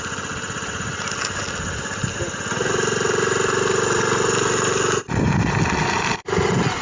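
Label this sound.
scooter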